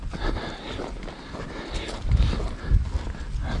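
Footsteps and low thumps of a man walking while dragging fence wire, heard through a body-worn camera, with a few heavier thumps from about two seconds in.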